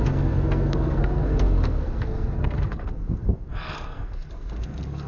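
1952 Alvis TA21's straight-six engine idling, heard from inside the cabin. About three and a half seconds in there is a click and the engine note dies away as it is switched off.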